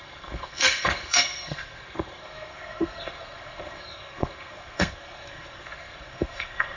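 Sharp knocks of a metal tool striking wooden poles, with a bright ring on the loudest. There are three close together about half a second in, then two single knocks around four and a half seconds in.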